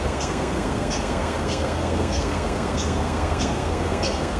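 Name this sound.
chirping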